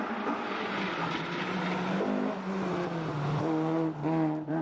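Opel Kadett GTE Group 2 rally car's four-cylinder engine revving hard as the car comes up the road and passes close by. About four seconds in the engine note dips briefly twice before steadying again.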